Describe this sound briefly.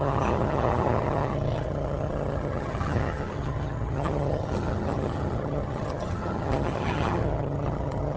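Honda Activa scooter's single-cylinder engine running under load up a steep, rough dirt track, with scraping as the low scooter's underside catches on the ground.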